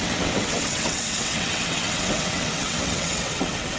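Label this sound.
steam train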